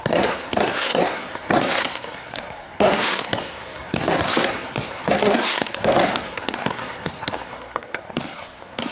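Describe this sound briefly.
An 88-shot consumer firework battery (cake) firing its shots in quick succession, each a sharp launch bang with crackling bursts.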